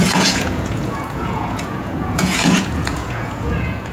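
A spoon clanking against the side of a metal cooking pot twice, about two and a half seconds apart, the first knock the louder, as meatballs sitting in water are scooped.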